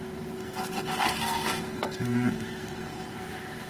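Scraping and rubbing handling noise as an oscilloscope probe is clipped back onto a small circuit board, with one sharp click about two seconds in. A faint steady tone runs underneath.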